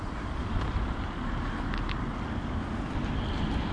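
Steady outdoor background noise with an uneven low rumble, and a couple of faint ticks.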